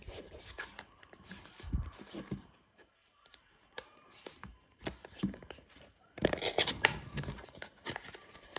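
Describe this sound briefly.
Close-up unboxing sounds: plastic wrap on a cardboard box being cut and torn off, the box handled, and a plastic bag crinkling, in irregular bursts of tearing and rustling with a few light knocks.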